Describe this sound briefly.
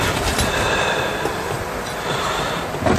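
A single click.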